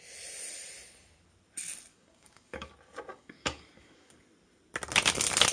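A deck of divination cards being handled: soft sliding hiss, a few light clicks, then about five seconds in a loud dense rustle of the cards being shuffled for about a second.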